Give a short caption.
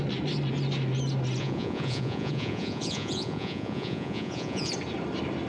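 Short, high chirping calls, one after another and sometimes in quick runs, from small animals.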